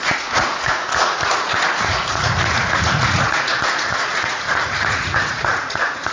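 Seated audience applauding: many hands clapping at an irregular patter.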